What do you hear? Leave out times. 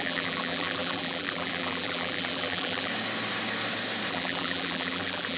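Boeing 777-300ER's twin GE90-115B turbofans at taxi idle as the airliner rolls slowly: a steady jet whine over a broad hiss, holding an even level throughout.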